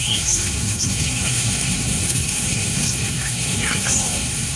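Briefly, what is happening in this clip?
Light patter and small ticks from handling a fish-trap net and pole from a wooden boat, over a steady low rumble.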